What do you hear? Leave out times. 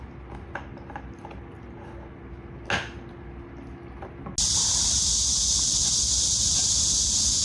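A dog gnawing a chew treat, with a few soft clicks and one sharp click.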